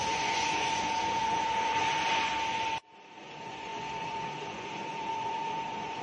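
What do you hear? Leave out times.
45 kg rotary groundnut oil extraction machine (iron chekku) running as its pestle turns through a load of groundnuts: a steady whine over a rough mechanical noise.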